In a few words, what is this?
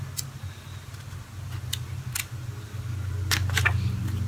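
paper pages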